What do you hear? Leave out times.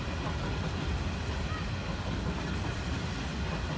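Long coal train of empty steel hopper wagons rolling past close by: a steady rumble of wheels on the rails.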